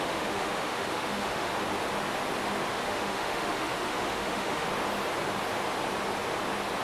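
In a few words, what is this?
breathing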